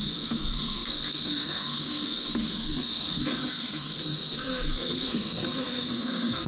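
Steady high-pitched chirring of an outdoor insect chorus, faint and unbroken. A few soft knocks come from hands rolling raw pork on a wooden cutting board.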